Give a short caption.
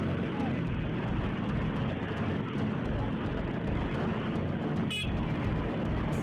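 Motorcycles and cars on a busy street, loud and steady, with horns tooting.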